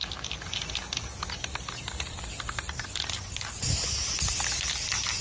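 Aerosol spray paint can in use: many short, irregular ticks and clicks, then a steady hiss of spraying that starts a little under four seconds in.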